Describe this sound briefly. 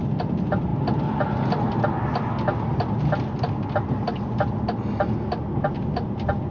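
Heavy goods vehicle's diesel engine running inside the cab, getting quieter as the lorry slows to pull off the road.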